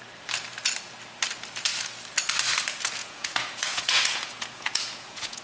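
Irregular run of sharp plastic clicks and snaps as the bottom cover panel of an MSI Wind U100 netbook is pressed and snapped back onto the case, with hands rubbing over the plastic.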